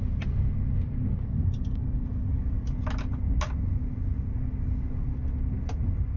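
Steady low rumble of a Talgo sleeper carriage running at night, heard from inside the compartment, with a few light clicks and knocks scattered over it.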